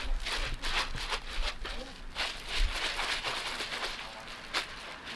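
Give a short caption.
Rapid, irregular crackling and rustling from handling a towel wrapped around a plastic bag.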